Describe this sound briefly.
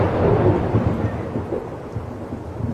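Thunder.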